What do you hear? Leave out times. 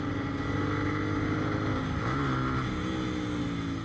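Motorcycle engine running while the bike is ridden.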